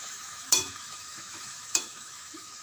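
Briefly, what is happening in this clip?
Stuffed brinjals frying in masala gravy in a kadhai with a steady sizzle.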